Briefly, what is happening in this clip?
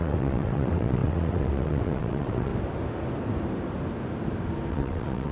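Low, steady rumble of a Boeing 737 jet's engines on final approach, gear down, heard from a distance, mixed with wind buffeting the microphone.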